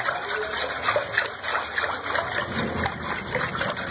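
Thin batter of gram flour and yogurt lassi sloshing and splashing in a bowl as it is beaten by hand, in a quick irregular run of wet slaps.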